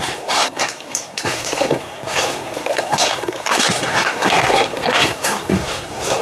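Irregular knocks, crackles and rustles from someone moving about in a small wooden cabin, with the loudest knocks about three and a half to four and a half seconds in.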